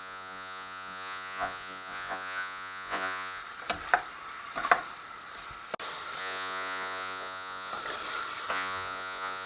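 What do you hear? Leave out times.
A spatula stirring courgette pieces in a stainless steel saucepan.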